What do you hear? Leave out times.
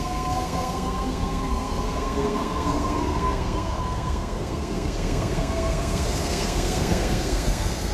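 EG2Tv Ivolga electric train running past along the platform, its wheels rumbling under a traction-motor whine.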